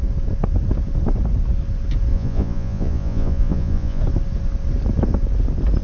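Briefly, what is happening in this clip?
Wind buffeting the action camera's microphone, loud and gusty, with a faint steady hum underneath.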